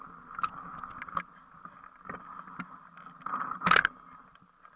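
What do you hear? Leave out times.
Mountain bike riding over a rough, muddy trail: a steady rolling noise with sharp knocks and rattles of the bike over bumps.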